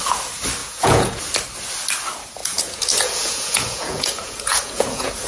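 A person chewing and biting into potato wedges topped with cheese and bacon: faint, irregular clicks and crunches of the mouth.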